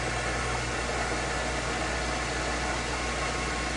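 A vacuum cleaner used for dust extraction runs with a steady rushing noise, over a CNC wood lathe spinning a square wood blank before the cutter reaches the wood.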